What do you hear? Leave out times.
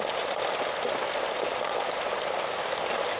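Steady rain pattering.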